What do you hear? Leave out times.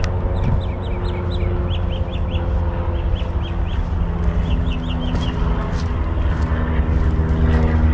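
A siren wailing.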